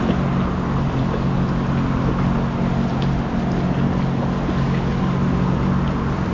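Steady low engine drone with wind and water noise, unchanging throughout.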